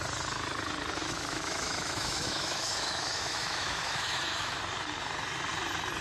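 EC135-type helicopters running on the ground with turbines and rotors still turning: a steady, loud helicopter noise that holds level throughout.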